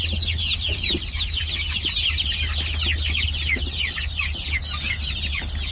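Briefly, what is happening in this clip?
A large flock of young chicks peeping continuously: a dense chorus of short, high, downward-sliding peeps, with a steady low hum underneath.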